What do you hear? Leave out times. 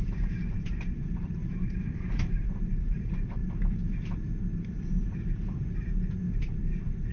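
Cabin noise of a jet airliner on its take-off roll: a loud, steady low rumble of engines and wheels on the runway, with scattered light clicks and rattles.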